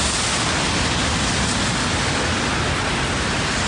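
Heavy rain falling steadily on wet pavement, a continuous even hiss.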